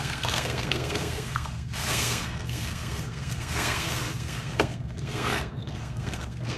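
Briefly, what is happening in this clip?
A soaked, soapy sponge squeezed and wrung by hand over a metal basin: wet squelching and crackling foam, with water trickling and pouring back into the basin.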